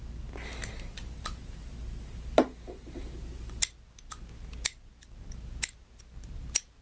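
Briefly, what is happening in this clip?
Metal clicks of an AR-15 bolt carrier group being handled and the bolt worked in its carrier: about six sharp, separate clicks.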